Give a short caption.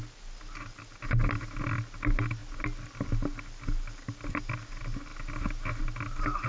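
Honda ATV engine running low and steady at crawling speed, with frequent sharp knocks and rattles as the machine bumps over the rough trail.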